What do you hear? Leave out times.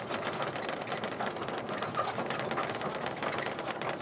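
Small open-carriage jetty train running along the jetty, its motor and carriages making a steady, rapid rattle.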